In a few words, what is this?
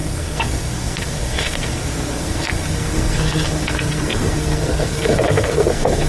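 hair rollers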